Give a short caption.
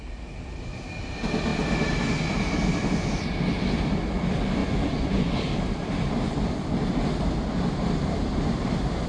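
Container freight train hauled by a JR Freight EF210 electric locomotive passing on a nearby track.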